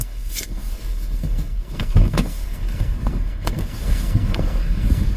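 A person getting out of a car: a string of clicks, knocks and rustles as things are gathered up and the door is opened, the loudest knock about two seconds in, over a low rumble that grows toward the end.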